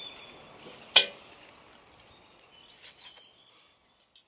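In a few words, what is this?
birds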